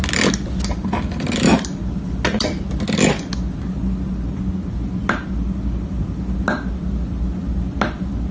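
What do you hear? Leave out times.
Plastic wavy-edged dough cutter pressing through a disc of Play-Doh.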